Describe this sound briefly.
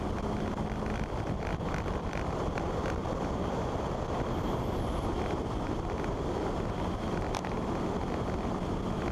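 A 1987 Porsche 944's 2.5-litre naturally aspirated four-cylinder engine runs hard at racing speed, heard onboard. Its note steps up and down with gear changes, under steady wind and road noise on the microphone.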